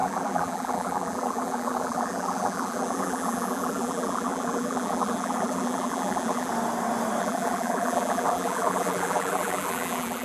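Fire engine's engine running steadily: a loud drone with a constant low hum through it, easing off in level near the end.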